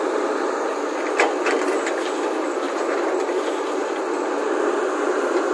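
Volvo crawler excavator's diesel engine and hydraulics running steadily as its bucket dumps a load of red earth and stones into a tipper truck's steel body, with a short burst of clattering impacts about one and a half seconds in.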